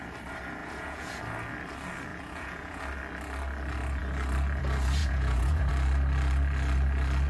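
Handheld percussion massage gun running against a person's back: a steady low hum that comes in about two and a half seconds in and grows louder.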